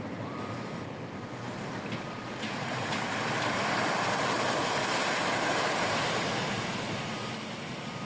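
A small wave breaking on a sand beach and washing up the shore: a hiss that swells to its loudest a little past the middle and then fades away.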